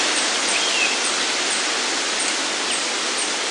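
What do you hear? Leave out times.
Wind rustling the leaves of broadleaf woodland trees, a steady hiss.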